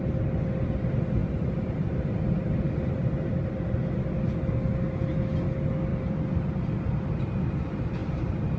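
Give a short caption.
Steady cabin noise of a Boeing 747-400 airliner in flight: an even low rush of airflow and engine noise from its four Rolls-Royce RB211 engines.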